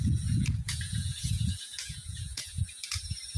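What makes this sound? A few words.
wind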